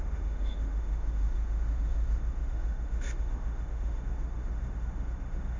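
Low, steady rumble of a diesel freight locomotive heard at a distance as it approaches, with a brief click a little over two and a half seconds in.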